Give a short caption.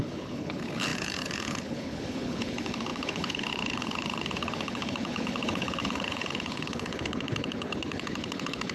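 A fishing reel being cranked under heavy load as a large Wels catfish is reeled in: a fast, even clicking with a whine.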